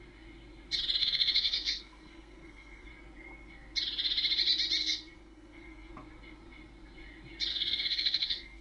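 Small songbird singing: a short, fast-trilled phrase about a second long, given three times about three seconds apart.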